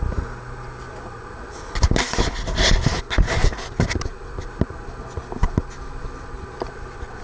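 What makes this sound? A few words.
wind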